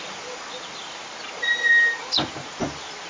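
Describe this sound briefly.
Small bird calling: short, high, sharp chirps, some sliding down and some rising.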